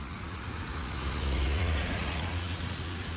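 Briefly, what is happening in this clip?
Road traffic: cars passing one after another.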